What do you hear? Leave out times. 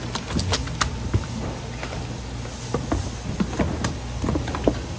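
Irregular knocks, taps and slaps on a wooden cutting board as live grey mullet are cut at the head with a kitchen knife and handled, the knife set down and the fish laid out, over a low steady hum.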